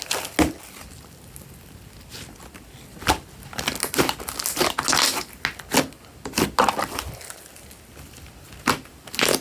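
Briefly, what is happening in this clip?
Hands squeezing and kneading a large lump of fluffy slime, giving irregular wet crackles and pops.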